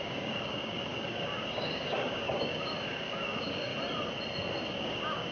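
Outdoor spring ambience: small birds chirping now and then over a steady high-pitched hiss or hum, with a few soft knocks about two seconds in.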